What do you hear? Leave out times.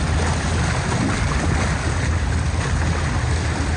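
Motorboat engines droning steadily as powerboats run past at speed.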